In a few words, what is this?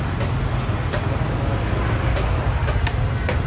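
chess piece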